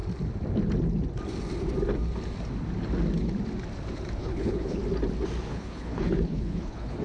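Wind buffeting the microphone over water rushing along a sculling shell's hull, swelling and easing about every two seconds with the rowing strokes. A few sharp clicks about one and a half seconds in.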